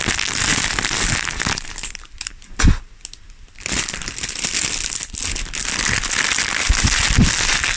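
Packaging of a plush toy being ripped open and crumpled by hand, crinkling and tearing, with a quieter pause in the middle broken by one knock. The crinkling resumes, with two louder thumps near the end.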